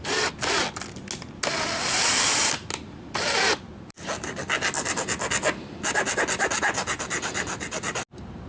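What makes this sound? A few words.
drill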